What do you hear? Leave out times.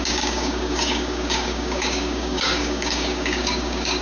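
A wire whisk and a spatula tapping and scraping against the rim and sides of a glass mixing bowl as melted chocolate mixture is scraped out: irregular light clicks.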